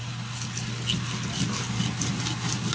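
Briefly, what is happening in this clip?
Kitchen knife slicing tender cooked corned beef on a ceramic plate: faint cutting sounds with a few sharp clicks as the blade meets the plate.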